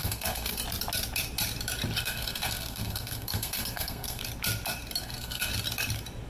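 A metal wire whisk stirring cooked pudding in a glass mixing bowl, its wires clicking rapidly and unevenly against the glass.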